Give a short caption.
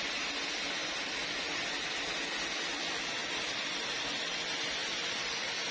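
Horizontal band sawmill cutting lengthwise through an old teak log: the blade runs through the wood with a loud, steady high hiss that does not let up.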